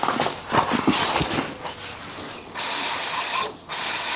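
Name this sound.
aerosol spray can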